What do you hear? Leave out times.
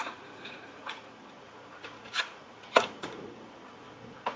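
Foam-board pieces being slid into interlocking slots by hand: faint rubbing and scraping with scattered light clicks and taps.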